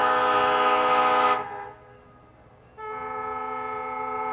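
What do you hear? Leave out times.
Diesel passenger locomotive (an EMD FP7A) approaching with a low rumble.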